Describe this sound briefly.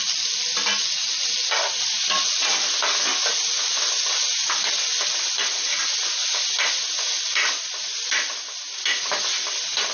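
Onions frying in oil in a non-stick kadai, a steady sizzle.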